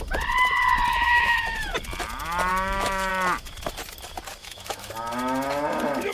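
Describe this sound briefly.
Cattle mooing, a run of about five calls.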